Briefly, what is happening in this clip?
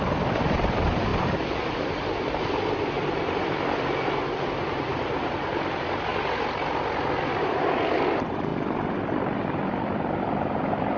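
CH-53E Super Stallion heavy-lift helicopter hovering and flying low with a howitzer slung beneath: a steady, loud din of rotor and turbine engines. Its tone and level shift a few times.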